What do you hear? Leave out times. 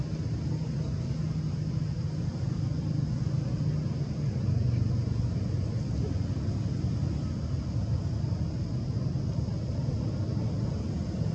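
Steady outdoor background noise: a continuous low rumble with a steady high hiss over it.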